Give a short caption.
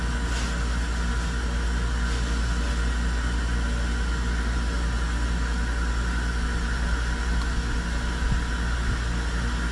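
A steady machine hum: a low drone with a few constant tones over a hiss, at an even level, with a few faint light knocks.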